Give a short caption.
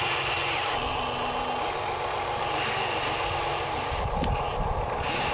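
Huina RC excavator's electric motors whirring as the boom, arm and bucket work, the pitch swooping up and down each time a motion starts and stops, over a steady hum.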